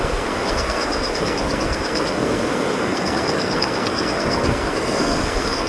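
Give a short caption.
Steady wind noise on the microphone.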